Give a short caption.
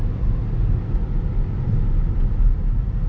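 Car cabin noise while driving.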